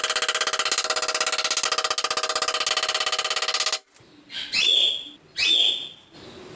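A pet talking parrot screeching: one harsh, rapidly pulsing shriek that stops abruptly about four seconds in, then two shorter, higher calls about a second apart.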